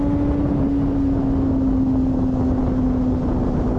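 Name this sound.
motorcycle exhaust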